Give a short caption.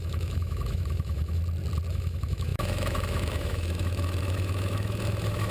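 ATV engine idling with a steady low hum.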